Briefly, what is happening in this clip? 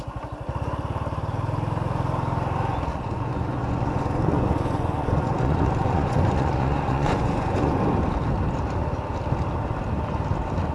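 Small motorcycle engine running steadily while riding.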